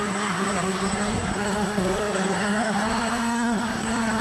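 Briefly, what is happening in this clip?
Flying 3D X8 quadcopter's motors and propellers buzzing in flight, the pitch wavering a little a few times as the throttle changes.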